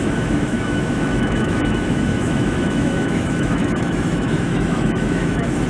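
Steady in-cabin noise of a Boeing 737-700 in flight: the jet engines and the air rushing past the fuselage make a constant low rumble, with a faint steady high tone on top.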